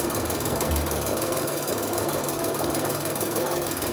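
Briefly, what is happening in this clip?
Motorised drain-cleaning machine running, spinning a spiral spring cable as it is fed down a clogged floor drain.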